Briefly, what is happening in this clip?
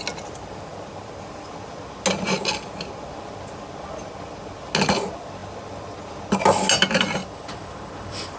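Fork and knife clinking and scraping against a plate while cutting an omelette, in several bursts of quick sharp clicks with short pauses between.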